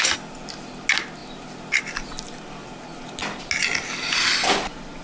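Metal fork clinking and scraping against a dinner plate as food is cut and mixed: a few short clinks, then a longer scrape near the end.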